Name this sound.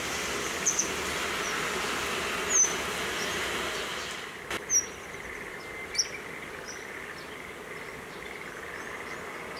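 grey wagtail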